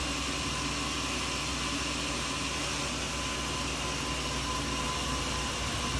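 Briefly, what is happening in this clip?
Sawmill machinery running steadily, a continuous mechanical drone and whir with no breaks.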